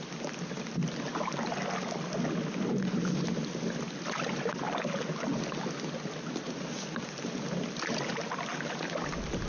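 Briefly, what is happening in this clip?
Solo canoe paddling: the paddle dipping and pulling through the water, with splashes and drips off the blade and many small clicks and taps scattered throughout.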